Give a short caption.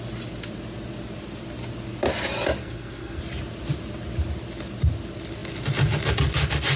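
Chef's knife cutting through a red onion and knocking on a plastic cutting board.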